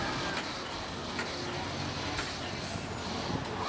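Zipper carnival ride running, a steady mechanical din with a few sharp clanks as the cars swing past.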